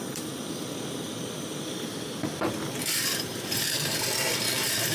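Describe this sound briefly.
Coffee beans rattling and tumbling inside a hand-cranked stainless-steel mesh drum roaster as it turns over a gas flame, with the metal drum and crank clinking.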